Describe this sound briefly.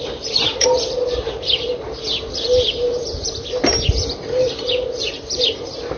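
Small birds chirping over and over, with a few sharp knocks.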